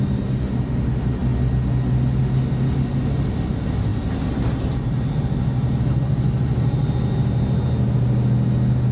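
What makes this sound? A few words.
bus engine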